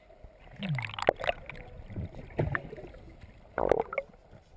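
Underwater sound around a snorkeller: gurgling water with scattered knocks and clicks, a short low falling muffled hum about a second in, and a quick rattle of clicks near the end.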